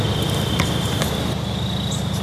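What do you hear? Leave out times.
Evening chorus of crickets: a steady high trill with pulsing stretches. A few sharp clicks stand out.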